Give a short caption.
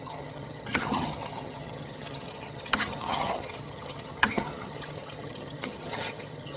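Wooden spatula stirring and tossing sauced noodles in a nonstick pot on the stove: soft scrapes against the pot and wet squelches at irregular intervals, over a steady low hum.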